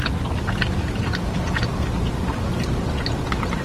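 Close-miked chewing of a mouthful of penne pasta: soft, irregular wet mouth clicks over a low steady hum.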